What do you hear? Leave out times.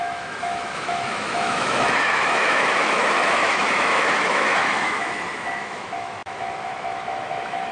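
Japanese level-crossing warning bell ringing in an even, repeating ding while electric trains pass the crossing.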